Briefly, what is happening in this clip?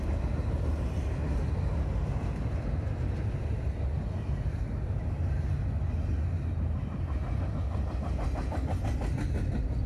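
Freight train cars rolling past, a loud steady rumble of wheels on track.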